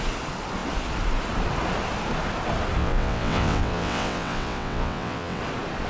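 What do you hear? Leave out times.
Wind and open-ocean waves rushing past a sailing trimaran, with wind buffeting the microphone.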